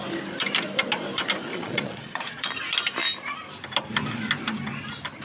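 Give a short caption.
Steel open-end spanners clicking and clinking against the rear shock absorber's lower mounting bolt and nut as they are worked loose, in short irregular ticks.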